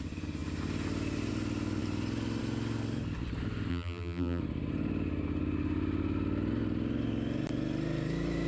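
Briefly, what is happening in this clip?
KTM 950 Super Enduro's V-twin engine running under load on a dirt trail.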